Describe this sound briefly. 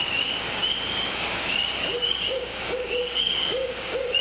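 An owl hooting.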